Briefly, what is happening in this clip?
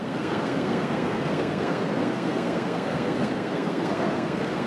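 Potatoes tumbling through a Skals fall damper, its rubber-lined chutes easing them down into a big bag, with the machine running: a steady, dense rumble of many small knocks.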